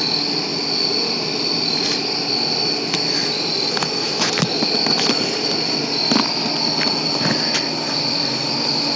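Crickets chirping in a steady high trill, with a sharp click about four and a half seconds in and a few fainter clicks.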